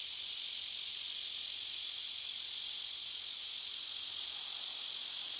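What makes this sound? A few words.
cicada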